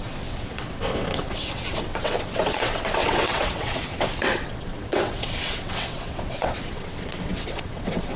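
Rustling and handling of a cardboard box as its lid is taken off, with three short sharp clicks or taps about four and a half, five and six and a half seconds in, the first the loudest.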